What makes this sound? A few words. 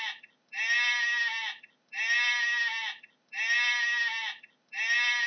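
sheep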